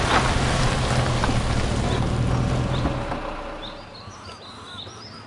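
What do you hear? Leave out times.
Car engine running as the vehicle rolls slowly on a dirt road.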